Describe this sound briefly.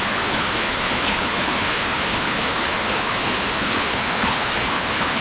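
Small forest waterfall cascading over rocks into a creek.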